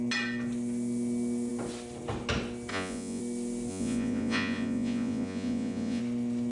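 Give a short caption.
Antique platen printing press running.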